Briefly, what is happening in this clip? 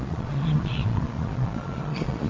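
Tennis rally.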